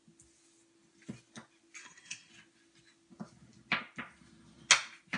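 Cardstock being handled and creased, with a bone folder swept over the folds: a run of short paper scrapes and taps, the sharpest about four and a half seconds in.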